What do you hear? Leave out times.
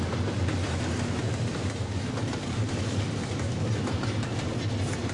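Double-stack intermodal well cars loaded with containers rolling past, a steady rumble with wheels clicking over the joints of jointed rail.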